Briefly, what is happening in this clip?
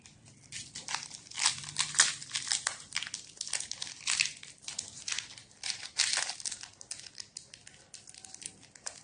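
Crinkly plastic candy wrapper crackling and tearing as fingers untwist and peel it open, in stretches with short pauses between.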